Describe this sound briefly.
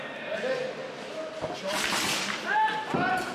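Indistinct voices of players calling out in a large warehouse hall, with a few sharp knocks or slams.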